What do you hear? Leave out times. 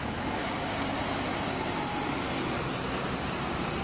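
Large diesel farm tractors, a blue New Holland and a green Deutz-Fahr among them, driving past one after another with their engines running steadily. The engine note shifts a little as each one goes by.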